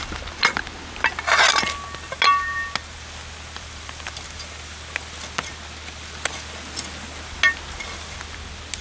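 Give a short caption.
Seaweed heaped over a beach fire crackling and sizzling as it steams the seafood underneath, with irregular sharp pops and a few brief high squeaks.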